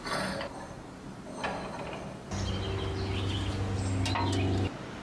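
Light metallic clinks as the cast-iron grain mill's crank handle is fitted onto its spring-loaded shaft. About halfway through, a steady low hum starts, with a sharp click near the end, and it cuts off suddenly.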